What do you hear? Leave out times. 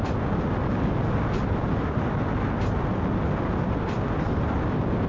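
Wind rushing over an outside-mounted action-camera microphone on a moving pickup truck, with road noise underneath, steady throughout. Sharp ticks come at irregular intervals through the first two-thirds.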